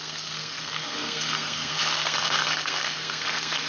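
Wet, freshly washed chopped radish leaves hissing and sizzling in a hot aluminium kadai just after being tipped in, a steady hiss that grows slightly louder about halfway through.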